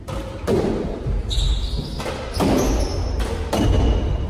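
A squash doubles rally: the ball cracking off racquets and the court walls in a quick series of sharp hits, ringing in the enclosed court, with high squeaks of court shoes on the hardwood floor between shots.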